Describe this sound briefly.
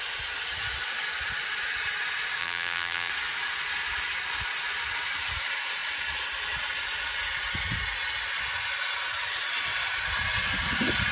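Split firewood pieces knocking and clattering as they are tossed into a plastic wheelbarrow, over a low steady hum.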